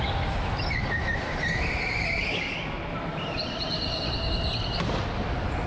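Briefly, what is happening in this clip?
Go-kart driving hard around an indoor track.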